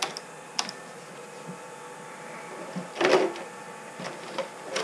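Small hand tools and plastic RC car parts clicking and clattering as the truck's front end is taken apart: a few sharp clicks, with the loudest clatter about three seconds in.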